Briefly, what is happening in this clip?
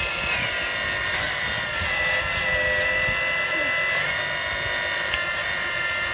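Radio-controlled Hitachi excavator's electric motors whining steadily as it swings the boom and lowers the bucket, the pitch shifting now and then with the load.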